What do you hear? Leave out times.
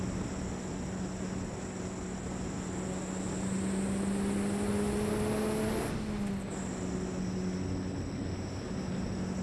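An E-flite Apprentice S trainer's electric motor and propeller drone steadily in flight, heard from on board with air rushing over the microphone.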